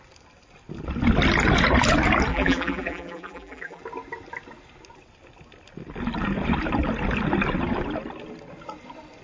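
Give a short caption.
Scuba regulator exhaust heard underwater.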